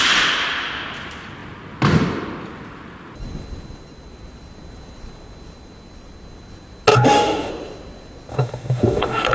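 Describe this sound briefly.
A series of quiet shots from an Air Arms S510 .177 PCP air rifle, each a sharp crack.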